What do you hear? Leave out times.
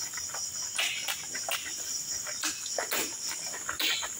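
Close-miked eating sounds from a man eating rice and meat curry by hand.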